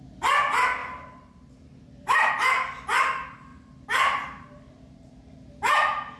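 Papillon dog barking in short, sharp barks, about seven in all: two close together, then three in quick succession, then two single barks, over a steady low hum.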